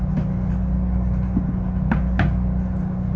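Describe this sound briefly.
A steady low mechanical hum runs without change.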